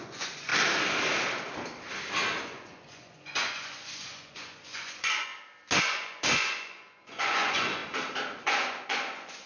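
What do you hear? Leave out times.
Hand hammer striking the edge of a sheet-steel cot panel held in a spring clamp: repeated metal-on-metal blows, some single and some in quick runs, each with a short ringing clang.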